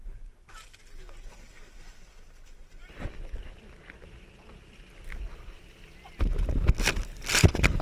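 A body sliding face-first down a wet plastic-sheet water slide, water sloshing and hissing under a chest-mounted camera. About six and a half seconds in it gets much louder, with hard splashing and spray as the slider hits the water.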